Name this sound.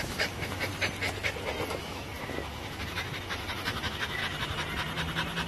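dog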